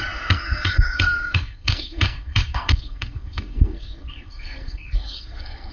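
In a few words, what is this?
knocking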